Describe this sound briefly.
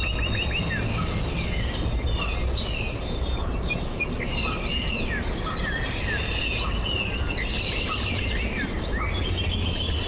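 Dawn chorus: many birds singing at once in overlapping chirps, trills and whistles.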